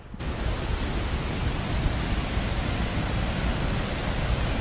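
Waterfall and the river below it gushing: a loud, steady rush of water that starts abruptly about half a second in.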